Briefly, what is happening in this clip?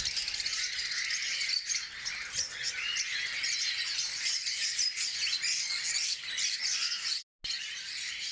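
A flock of caged lovebirds chattering and squawking nonstop, a dense high-pitched chorus of chirps.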